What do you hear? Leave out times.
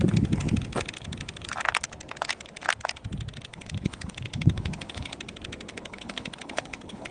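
Footsteps crunching on a dry, stony hillside trail, with dry grass and brush crackling against legs: irregular sharp crackles and a few duller thuds.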